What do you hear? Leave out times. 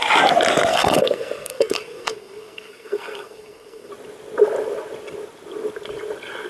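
Water sloshing and splashing in a natural swimming pool, with a handful of sharp splashes standing out over a steady wash of water noise.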